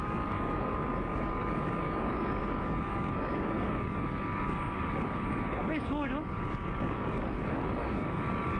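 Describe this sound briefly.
Honda CB600F Hornet's inline-four engine with an Atalla 4x1 exhaust cruising at a steady speed, its engine note holding one pitch under heavy wind noise on the helmet microphone.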